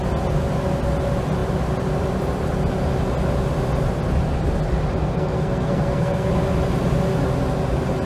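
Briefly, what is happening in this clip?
Scania L94UB single-deck bus under way, heard from inside the saloon.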